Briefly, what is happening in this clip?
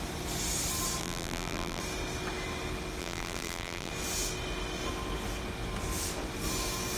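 A Semboku Rapid Railway electric commuter train pulling out of a terminus platform and rolling past.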